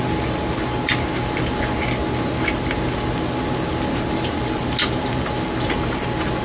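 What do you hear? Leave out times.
Sukiyaki simmering in a pan on a portable gas burner.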